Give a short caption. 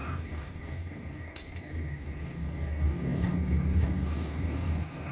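Forged steel masonry-tool blank ground on a spinning abrasive grinding wheel. It gives a high screech that comes and goes as the blade is pressed on and eased off, over the steady low hum of the grinder's motor.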